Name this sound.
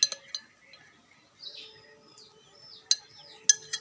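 birds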